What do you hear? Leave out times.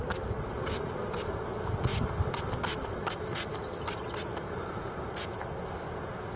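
Honey bees humming over the open top bars of a hive, with many short hisses of a hand spray bottle misting liquid smoke over them to drive them back down between the frames.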